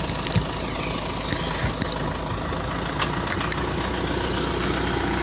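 Pickup truck engine idling steadily, a low even hum, with a few light clicks and rustles on top.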